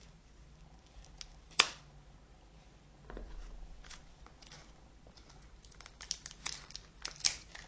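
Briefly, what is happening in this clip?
Clear plastic shrink wrap being torn and peeled off a CD case: crinkling and tearing with sharp crackles.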